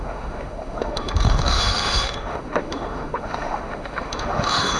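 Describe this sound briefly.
Spinning reel being cranked in about four short bursts.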